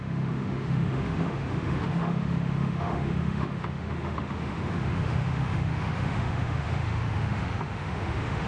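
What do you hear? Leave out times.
Steady outdoor background noise: a low rumble under an even hiss.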